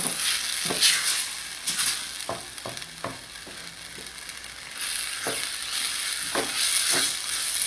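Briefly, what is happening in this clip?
Diced onion and ground red ají frying in oil in a stainless steel pot, sizzling in waves as a wooden spoon stirs it, with short knocks and scrapes of the spoon against the pot. This is the rehogado finishing its cooking in a little added oil.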